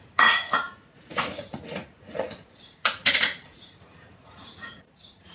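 Metal kitchen utensils and containers clinking and knocking as they are handled and set down, with a string of sharp clinks. The loudest come about half a second in, with a short metallic ring, and again about three seconds in.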